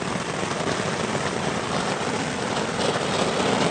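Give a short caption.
Small consumer ground-fountain fireworks hissing as they spray sparks. A fuse sizzles first.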